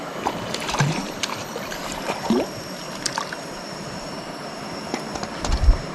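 Shallow river flowing steadily over rocks, with scattered clicks and splashes as a small hooked fish is reeled in and swung out of the water on a baitcasting rod. A dull thump about five and a half seconds in.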